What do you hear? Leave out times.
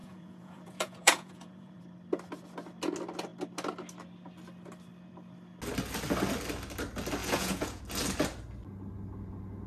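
Refrigerator being sorted and cleaned out by hand: bottles, containers and packages in the door pockets and freezer drawer being moved, with irregular clicks, knocks and rustling.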